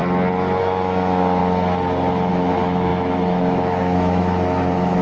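Propeller aircraft engine running steadily, heard close beneath the wing. It is a loud, even drone whose pitch rises slightly in the first second, then holds.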